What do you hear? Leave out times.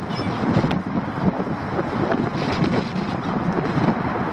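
Many children shouting and calling out over one another during a football drill, with a few short high calls and wind buffeting the microphone.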